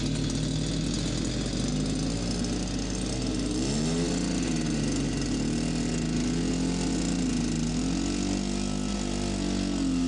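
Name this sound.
small engine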